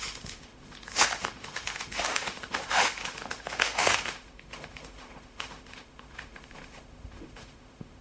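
Foil trading-card pack wrapper being torn open and crinkled by hand, a dense crackling for about five seconds, then only faint rustles and clicks as the cards are handled.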